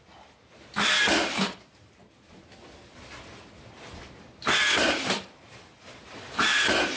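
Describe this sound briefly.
Cordless brad nailer firing brads into old wooden trailer deck boards.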